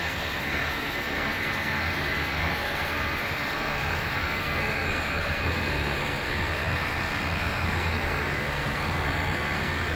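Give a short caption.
Truck-mounted DJ loudspeaker stacks playing at full volume, heard as a loud, distorted, steady wall of sound with a deep bass pulsing underneath.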